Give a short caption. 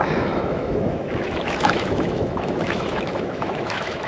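Small boat underway on open water: a steady rush of motor, water and wind, with light splashes and knocks against the hull.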